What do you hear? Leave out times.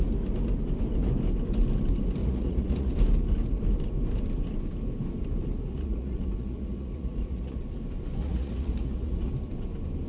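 Cabin noise of a Daihatsu Terios driving at low speed: a steady low rumble of engine and tyres.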